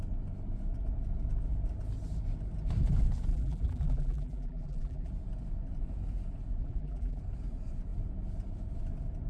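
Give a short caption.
SsangYong Rexton Sports Khan pickup running slowly.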